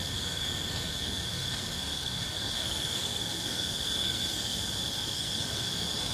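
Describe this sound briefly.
Cordless drill turning a long-shafted mixing paddle in a tote of liquid, its motor giving a steady high whine under the load of stirring.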